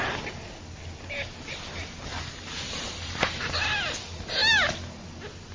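One-week-old Ragdoll kittens mewing faintly: three short, high mews that rise and fall in pitch, one at the start and two close together about three and a half and four and a half seconds in.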